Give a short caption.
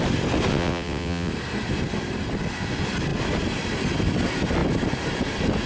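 Long manifest freight train's cars rolling past close by: a steady, loud rumble and clatter of wheels on the rails. Wind buffets the microphone throughout.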